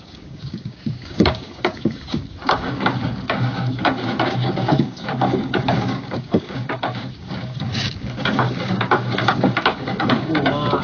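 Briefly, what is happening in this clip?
Gill net full of mullet being hauled by hand into a small boat: many irregular knocks and slaps as floats, wet mesh and fish hit the hull and deck, over a low steady hum.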